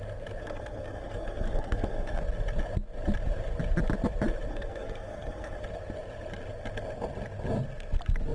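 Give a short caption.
Pool water heard through a handheld camera partly under water: a muffled low rumble of moving water with a steady hum, broken by scattered knocks and bumps as the camera is handled.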